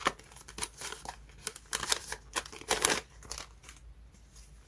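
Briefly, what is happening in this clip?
Die-cut paper sticker cards and their plastic packaging being handled by hand.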